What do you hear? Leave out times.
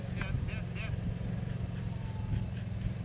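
Kubota utility vehicle's engine running steadily with a low, even hum.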